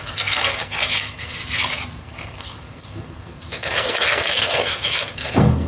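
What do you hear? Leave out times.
Folded paper rustling and crackling in irregular bursts as the points of a paper star are pinched and creased by hand.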